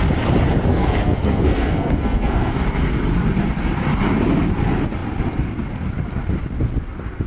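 Business jet climbing out after takeoff, its engine noise fading as it moves away. Wind rumbles on the microphone throughout.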